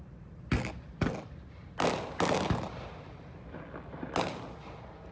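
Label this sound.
bang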